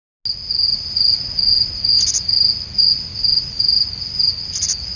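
Crickets chirping: a high-pitched trill pulsing in a quick, even rhythm. It starts suddenly about half a second in. Two short, higher hisses come through about two seconds apart.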